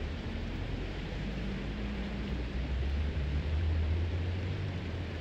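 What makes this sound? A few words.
ambient noise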